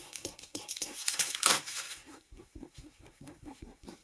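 A craft knife making quick small cuts, scoring a diamond painting canvas: light ticks and scratches at about five a second, with one sharper tick about two seconds in.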